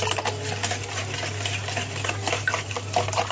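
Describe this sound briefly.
Wire whisk beating eggs in a plastic bowl: quick irregular clicking and tapping of the wires against the bowl, over a steady low hum.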